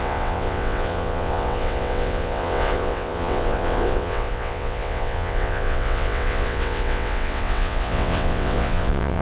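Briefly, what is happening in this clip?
Eurocopter EC135 T3 (Airbus H135) helicopter lifting off at high power: twin turboshaft turbines with a steady high whine over the main rotor and Fenestron tail-rotor noise.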